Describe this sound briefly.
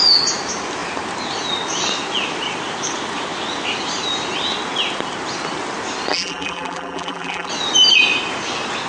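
Many short bird chirps and calls over a steady rushing of water.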